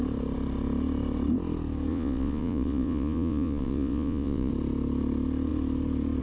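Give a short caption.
KTM EXC enduro dirt bike engine running steadily as it rides along a snowy trail, its pitch rising and falling a little with the throttle.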